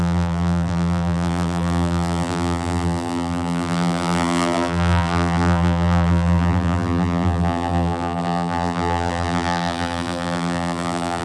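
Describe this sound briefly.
Supercar engines accelerating hard through the gears.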